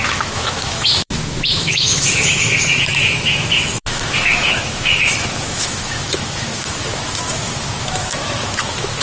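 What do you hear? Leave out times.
Close-up eating sounds as spoonfuls are taken from a plate: mouth and chewing noises with sharp clicks.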